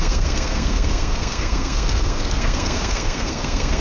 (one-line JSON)
{"title": "berlin: tempelhofer feld - the city, the country & me: willow tree", "date": "2014-02-08 14:10:00", "description": "dry leaves of a willow (?) tree rustling in the wind\nthe city, the country & me: february 8, 2014", "latitude": "52.47", "longitude": "13.41", "timezone": "Europe/Berlin"}